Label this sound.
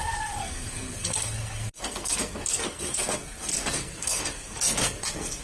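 metal parts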